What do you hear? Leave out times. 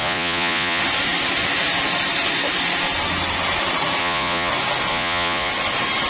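Sawmill band saw running steadily and cutting through red meranti timber, with a continuous hissing whine.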